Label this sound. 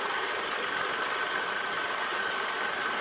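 mechanical rattle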